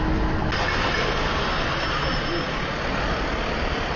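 Busy town-street ambience: steady traffic noise from passing vehicles, with a faint engine hum at first, changing abruptly less than a second in.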